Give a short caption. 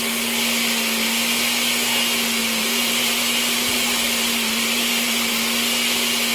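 Countertop blender running steadily at an even pitch, puréeing chopped onion, bell peppers, cilantro, garlic, water and spices into a sofrito/adobo paste.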